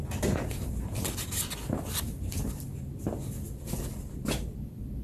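Scattered light taps and rustles from footsteps and a handheld phone being moved about, over a steady low hum.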